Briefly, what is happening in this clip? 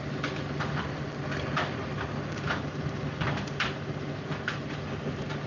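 Indesit IDC8T3 condenser tumble dryer running: a steady low motor and drum hum, with irregular sharp clicks and light knocks from the load tumbling in the drum.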